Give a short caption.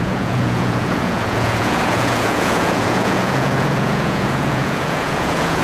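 Surf and breaking waves rushing around a powerboat's hull as it runs through rough inlet water.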